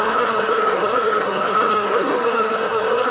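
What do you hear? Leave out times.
CNC router spindle running under load as its bit grinds a lattice pattern into an andesite stone slab.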